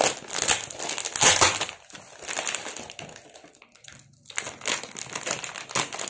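Clear plastic packaging crinkling and rustling in irregular bursts as hands pull it about and cut it open with scissors.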